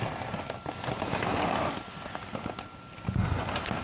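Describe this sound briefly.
Rustling and clicking handling noise as the camera is moved.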